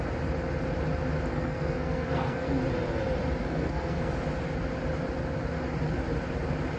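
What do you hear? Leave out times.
Car driving along a motorway, heard from inside the cabin: steady tyre and road noise with a low engine hum.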